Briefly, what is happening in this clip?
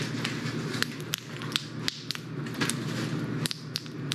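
Fried pork rinds shaken out of a paper bag onto a ceramic plate: paper rustling, with a dense run of crisp crackles and light clicks as the rinds tumble and settle on the plate.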